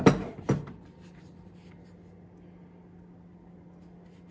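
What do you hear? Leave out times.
Handling noise.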